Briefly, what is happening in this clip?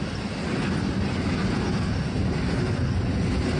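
Intermodal freight train of lorry trailers on low wagons passing close at speed: a steady, loud rumble and clatter of wagon wheels on the rails.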